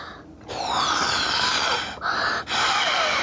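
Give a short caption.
Breath blown hard through a straw into a film of slime, inflating a bubble: two long, breathy blows with a short break between them, and a few faint clicks from handling the straw and slime before them.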